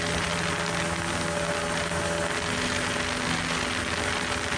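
Cessna 172's piston engine and propeller droning steadily as heard inside the cabin during the climb after take-off, with a rush of air over the airframe.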